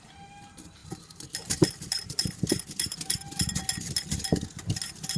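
Wire balloon whisk beating a thin mix of instant coffee, sugar and hot water in a glass bowl, its wires clinking rapidly and unevenly against the glass. The clinking starts about a second in.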